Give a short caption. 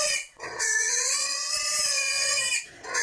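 Pigs squealing loudly and almost without pause: long, wavering, high calls.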